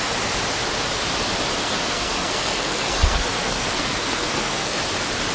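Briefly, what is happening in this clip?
Steady, even rush of creek water cascading.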